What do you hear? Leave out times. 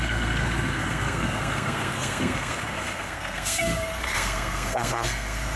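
Heavy diesel trucks on the road: a Kenworth T800H pulling a trailer drives past.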